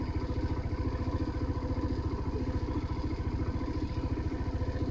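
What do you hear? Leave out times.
Motorcycle engine running steadily at an even road speed, heard up close from the bike, with a low rumble under it.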